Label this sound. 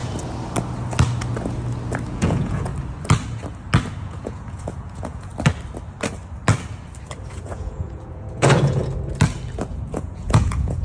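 basketball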